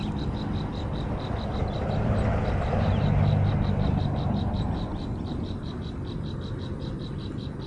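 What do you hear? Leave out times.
Steady high-pitched insect trill, pulsing rapidly without a break.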